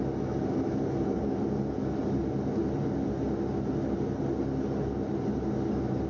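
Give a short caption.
Saab 340B's General Electric CT7 turboprop engines running steadily while the aircraft taxis, heard inside the cabin: an even drone with a constant high whine over it.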